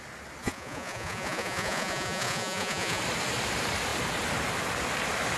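Mountain stream rushing over rocks, a steady wash of water that grows louder about a second or two in. A single sharp click sounds just under half a second in.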